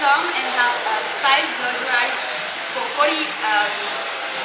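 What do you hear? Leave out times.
Hair dryer blowing steadily, a constant hiss with women's voices talking over it.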